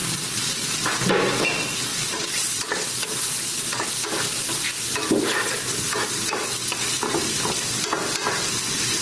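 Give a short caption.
Shrimp and corn kernels sizzling in hot oil in a nonstick pan, with a spatula repeatedly scraping and tossing through them.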